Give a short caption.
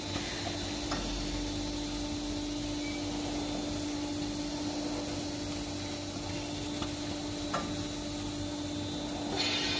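Maxi roll and kitchen towel converting line running, with its band-saw log cutter.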